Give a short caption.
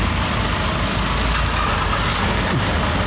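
Steady low rumble of an idling box truck engine, with insects chirping in one continuous high tone.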